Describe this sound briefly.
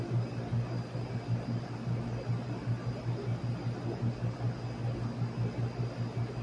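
Packaged air-conditioning unit running with its newly replaced condenser fan motor: a steady low hum under an even rush of air from the condenser fan.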